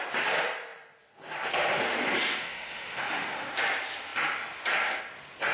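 Skateboard on a concrete floor: wheels rolling in hissing bursts, with sharp clacks and thuds of the board popping and landing.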